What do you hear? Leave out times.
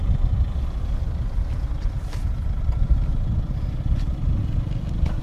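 Mahindra Thar SUV's engine running at low speed as the vehicle turns and creeps forward, a steady low rumble with a few sharp ticks scattered through it.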